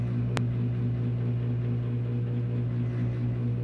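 A steady low electrical hum from a motor or appliance, with a single sharp click just under half a second in.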